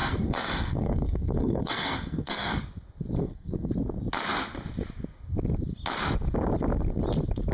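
Pistol shots fired at competition pace, about eight in all. The first four come as two quick pairs about half a second apart, the rest with longer, uneven gaps.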